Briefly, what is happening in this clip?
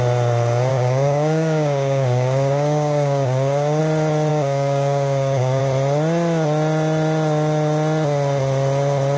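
Husqvarna 460 Rancher two-stroke chainsaw on an Alaskan chainsaw mill. It runs steadily at lower speed.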